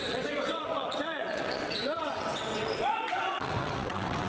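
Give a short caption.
Live game sound in an echoing gymnasium: players' voices calling out indistinctly and a basketball bouncing on the hardwood floor.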